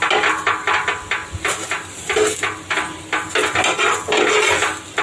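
Metal spatula scraping and clinking against a tawa griddle as a methi paratha is pressed and turned on it: a string of irregular clicks and scrapes, the sharpest right at the start.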